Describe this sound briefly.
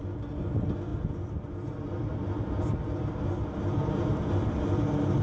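A low, steady mechanical rumble with a faint hum, slowly growing louder: a large engine or passing transport.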